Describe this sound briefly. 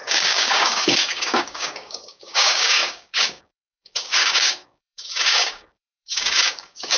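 Thin Bible pages being leafed through.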